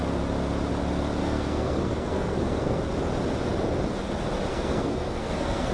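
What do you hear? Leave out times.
Heavy wind noise buffeting the microphone over an Indian FTR1200's V-twin engine at road speed.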